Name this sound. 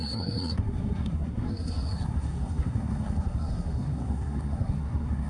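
bird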